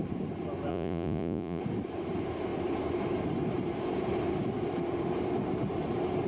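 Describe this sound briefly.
Northern Sprinter diesel multiple units running at a steady drone as the two units are brought together and coupled.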